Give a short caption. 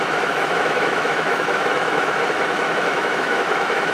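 Metal lathe running steadily under load while a large twist drill in the tailstock bores into the blade adapter, its gearing giving a steady whine.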